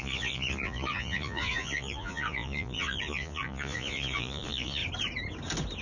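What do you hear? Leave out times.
A flock of chickens in a coop calling without pause: a dense, overlapping chatter of short, high calls.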